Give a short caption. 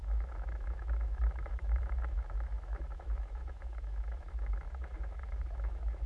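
Steady low underwater rumble of water moving against a camera housing as the diver swims, with a fainter hiss above it.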